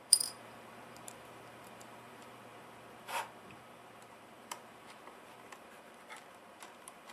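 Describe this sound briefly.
Small hard clicks and knocks of a 2.5-inch laptop hard drive being handled and set into a MacBook's aluminium drive bay.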